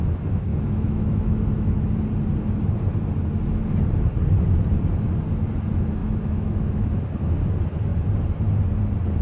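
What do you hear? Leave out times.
A Hyundai Unicity coach's Euro 6 H325 diesel engine running while the coach drives, heard from inside the passenger cabin: a steady low drone over road noise.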